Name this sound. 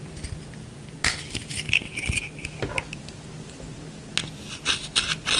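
eyeshadow scraping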